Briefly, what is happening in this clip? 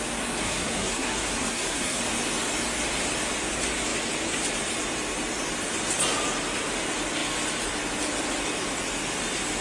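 Steady noise of optical fiber cable production machinery running in a factory hall, motors and turning pay-off reels and pulleys, with a faint hum.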